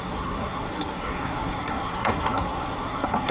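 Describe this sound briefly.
A steady background hum.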